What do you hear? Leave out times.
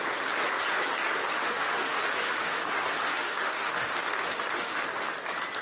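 A large audience applauding.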